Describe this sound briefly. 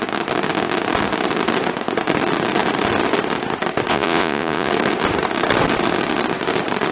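Aerial fireworks display: a dense, unbroken barrage of shell bursts and crackling stars, with bangs following each other too fast to count.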